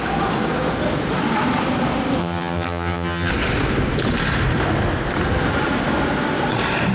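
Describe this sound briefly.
Ice hockey play in a large indoor rink: a steady hiss of rink noise and skates on ice.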